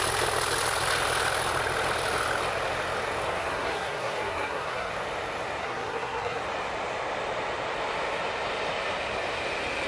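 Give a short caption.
DRS Class 37 diesel locomotive (English Electric V12) working under load up a gradient with a train of coaches.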